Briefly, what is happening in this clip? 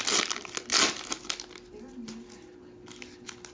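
Foil wrappers of trading-card packs crinkling in repeated short bursts as they are handled and opened.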